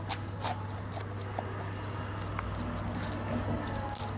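Homemade slime being kneaded and pulled apart in the hands: faint, scattered sticky clicks and small pops, with a sharper double click near the end, over a steady low hum.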